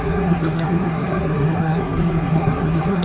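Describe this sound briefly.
Cabin noise of an Airbus A320 taxiing after landing: a steady hum and whine from the idling engines, with several constant tones running through it. A few short, sharp clicks sound from time to time.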